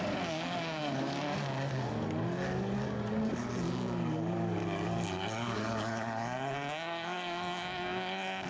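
Volkswagen Golf Mk2 race car's engine revving hard on a gravel slalom course. The engine note climbs and falls again several times as the driver shifts and lifts through the turns.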